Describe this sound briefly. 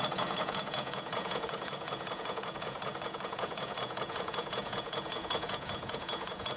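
Quarter-scale live steam donkey engine running, its twin small horizontal steam engines chuffing and clattering in a rapid, even beat.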